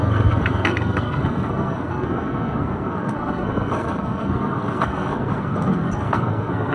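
Scattered clicks and knocks of hard plastic swing-car parts being handled and fitted, then a quick run of ringing metal clinks near the end as a spanner is put to a nut, over a steady background hiss.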